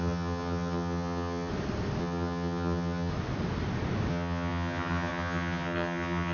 대한민국 서울특별시 서초구 서초대로 389 - Bus stop, Cicada
Bus stop, Cicada
버스정류장, 매미 울음소리